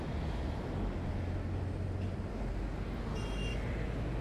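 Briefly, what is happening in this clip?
Steady low wind rumble on the microphone and road noise while riding a bicycle.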